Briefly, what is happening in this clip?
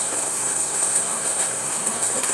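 Steady high hiss.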